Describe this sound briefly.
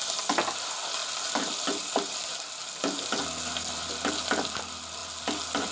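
Sliced onions frying in oil in an aluminium pot, sizzling steadily, with a steel ladle stirring and clinking against the pot.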